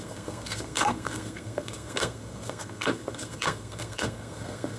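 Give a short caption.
Trading cards flipped one at a time through a stack held in the hands: about five short, sharp card flicks spaced through the quiet.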